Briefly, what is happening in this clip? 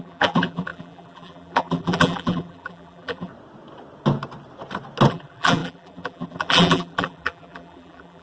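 Irregular plastic clicks and short scrapes as a screwdriver and fingers work the wire connectors off a refrigerator thermostat in its plastic housing.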